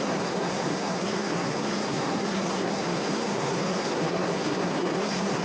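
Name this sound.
background noise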